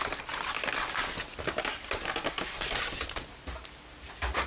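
Paper takeout bag rustling and crinkling as food is unpacked from it: a run of irregular crackles, with a dull bump near the end.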